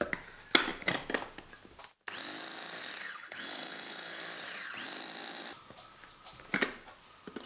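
Electric mini food chopper pulsing almond meal and powdered sugar to grind them finer. Plastic clicks come first as the lid and motor head go on. The motor then runs in short pulses, its whine rising as it spins up and falling as it slows. More plastic clacks come near the end as the lid comes off.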